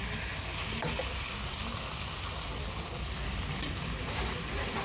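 Tofu and shredded coconut heart sizzling in a nonstick frying pan while a metal spatula stirs them, with a sharp clink of the utensil against the pan about a second in and a fainter one about four seconds in.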